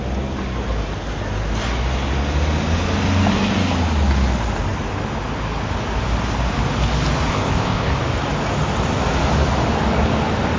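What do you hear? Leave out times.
Street traffic with a double-decker bus pulling past close by.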